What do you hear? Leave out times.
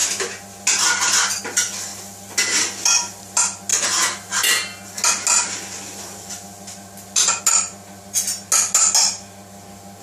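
Dishes, pans and metal utensils clattering and knocking in irregular bursts, over a steady low hum.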